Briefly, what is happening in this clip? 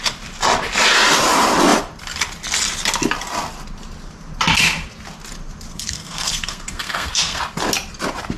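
Hand tools clinking and knocking against the front wheel hub and steering knuckle during a wheel bearing replacement, in irregular clicks.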